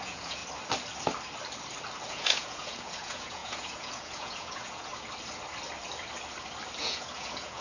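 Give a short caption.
Running water trickling steadily, with scattered clicks and knocks.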